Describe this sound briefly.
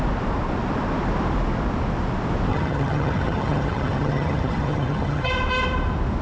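Road noise from a moving vehicle in traffic: a steady low rumble of engine and tyres.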